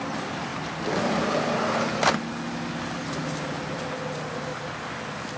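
Minivan engine running as the van pulls away and drives off, swelling about a second in. A door slams shut once, about two seconds in.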